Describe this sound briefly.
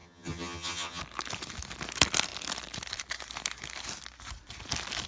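Plastic shrink-wrap on a sealed baseball card value pack crinkling and tearing as hands pull it open.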